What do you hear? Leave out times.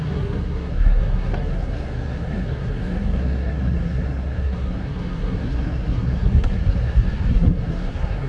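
Motor yacht's engine running steadily at low speed while the boat moves slowly through a marina, a low throbbing hum under a rumble.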